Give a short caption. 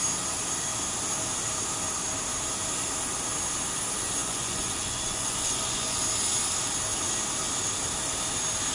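Steady high-pitched turbine whine from a Batik Air Airbus A320 airliner during pushback.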